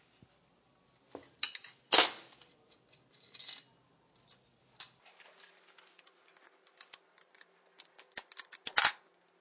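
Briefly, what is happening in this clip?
Bolts being worked loose from an aluminium engine's cylinder assembly with a socket ratchet and a ratcheting wrench: scattered ratchet clicks and sharp metal clicks and clanks.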